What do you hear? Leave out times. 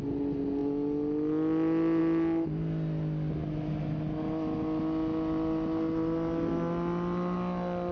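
Yamaha MT-09 SP's 847 cc inline-three engine through an Akrapovic Carbon Racing exhaust, heard from the moving bike.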